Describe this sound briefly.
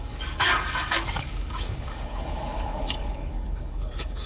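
Eating utensils handled over a foil takeout tray.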